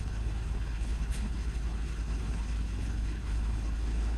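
Steady low rumble of a vehicle's engine and road noise, heard from inside the cabin while driving.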